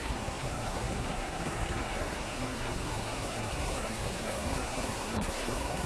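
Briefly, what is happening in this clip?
Zongo Falls, a large waterfall in flood, heard from close by: a loud, steady rush of falling water with a deep rumble underneath.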